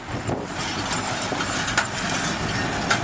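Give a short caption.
Sonalika 90 HP tractor's diesel engine running steadily under load while it pulls a plastic-mulch laying implement, with the implement clattering and knocking.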